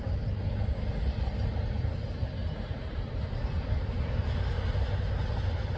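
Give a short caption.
Freight train of autorack and double-stack container cars rolling past: a steady low rumble of steel wheels on the rail, with occasional faint clicks.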